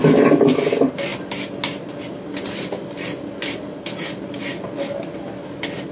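Vegetable peeler scraping down a raw carrot in short rasping strokes, about two a second, with a brief clatter of handling at the start.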